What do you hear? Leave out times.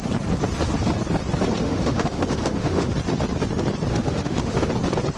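Heavy wind buffeting on the microphone over the rumble of vehicles driving at speed, as heard from inside a moving vehicle.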